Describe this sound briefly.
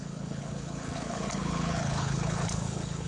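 A motor vehicle passing.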